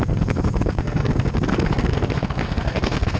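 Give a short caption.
A motorcycle riding at road speed, with wind rushing and buffeting over the bike-mounted camera's microphone, making a dense, steady low rumble.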